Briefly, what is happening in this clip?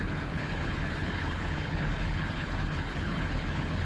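Fire truck engines running steadily at a structure fire, a low, even engine hum with a steady hiss over it.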